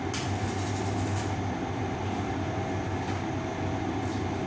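Steady mechanical running noise with a low hum from workshop machinery or ventilation. A single sharp click comes about a third of a second in, followed by a few lighter ticks.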